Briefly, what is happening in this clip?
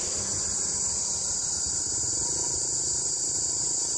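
Cicadas singing in a continuous high-pitched buzz.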